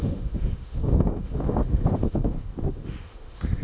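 Handling noise on a handheld camera's microphone: loud, irregular low rumbling and knocking as the camera is moved about.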